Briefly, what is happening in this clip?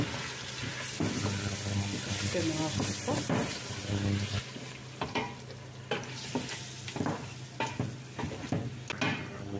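Wooden spoon stirring chicken, onions, tomato and herbs frying in oil in a stainless steel pot: a steady sizzle with irregular knocks and scrapes of the spoon against the pot.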